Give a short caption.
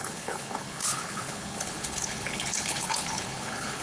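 Milk pouring from a carton into a glass onto cocoa powder, a faint trickle and splash.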